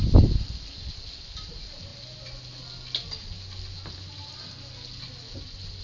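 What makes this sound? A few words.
squeeze bottle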